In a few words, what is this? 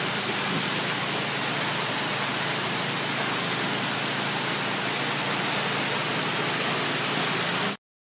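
background noise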